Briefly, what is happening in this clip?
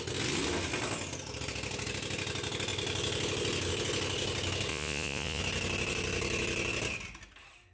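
Straight-piped Polaris RZR Turbo S engine starting and running, with a high whine that slowly falls in pitch.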